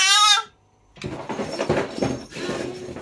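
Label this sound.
child laughing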